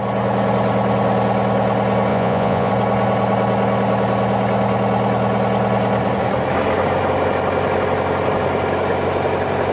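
Fishing boat's engine running steadily, with a change in its tone about two-thirds of the way through.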